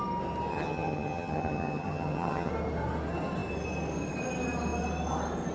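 Passenger coaches of an arriving express train rolling slowly along the platform, with a steady low rumble and thin, high metallic squeals from the running gear that drift slightly in pitch and come and go.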